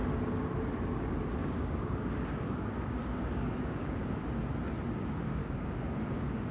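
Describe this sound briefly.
Steady background rumble and hiss.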